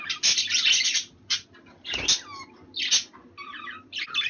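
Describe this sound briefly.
Several budgerigars chattering in a cage: a dense, fast run of short chirps, squawks, clicks and warbles, the breeding-season chatter of budgies.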